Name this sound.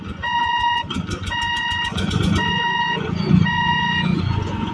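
crossing barrier alarm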